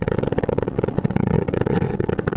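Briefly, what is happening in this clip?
Tube fireworks firing from the ground.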